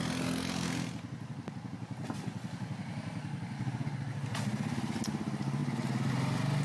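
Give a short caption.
Quad bike (ATV) engines running.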